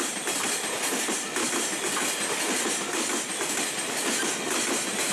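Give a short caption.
Container wagons of a long freight train rolling past close by, their wheels clattering steadily over the rail joints in an unbroken run of clickety-clack.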